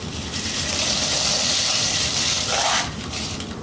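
Medium-size gravel poured from a small cup into a clear plastic cup, a steady rattling hiss of the grains landing that lasts about two and a half seconds and stops about three seconds in.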